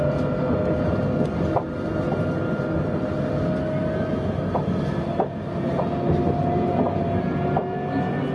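Electric tram running along its track, heard from the driver's cab. A steady motor whine climbs slowly in pitch as it gathers speed, over wheel-on-rail rumble, with scattered sharp clicks and knocks as the wheels pass rail joints and switches.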